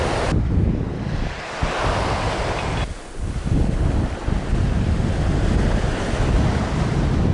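Wind buffeting the microphone in gusts, with the wash of small surf breaking on the beach underneath.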